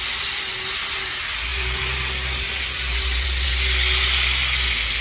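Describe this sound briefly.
N scale Intermountain model locomotive and Micro-Trains/Atlas cars running laps on Kato Unitrack: a steady hiss of the small motor and the wheels on the rails, with a faint hum.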